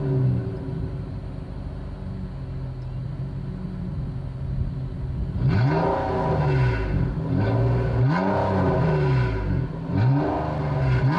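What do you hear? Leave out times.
2020 Nissan Maxima's 3.5-liter V6 heard at its dual exhaust outlets.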